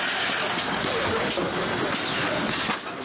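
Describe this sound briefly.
Automatic carton packing-line machinery running: steady mechanical noise with frequent clicks and knocks, and a few short drops in level.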